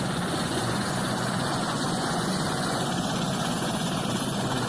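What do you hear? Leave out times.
Westland Sea King helicopter hovering low and setting down, its main rotor beating over the running twin turboshaft engines.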